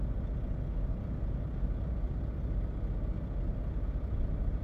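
Steady low rumbling hum, with no sudden sounds.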